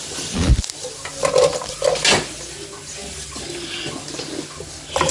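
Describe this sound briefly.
A cooking utensil knocking and scraping against a metal cooking pot as chopped onion is tipped in and stirred through melted butter. The knocks are irregular.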